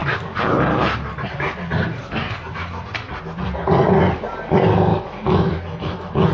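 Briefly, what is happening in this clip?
A Chihuahua and a big dog play-fighting: growling, panting and scuffling in uneven bursts, with one sharp click late on.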